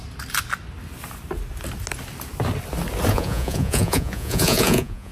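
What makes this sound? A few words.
keys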